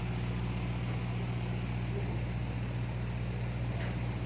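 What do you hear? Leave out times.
Steady low hum of engine-room machinery running.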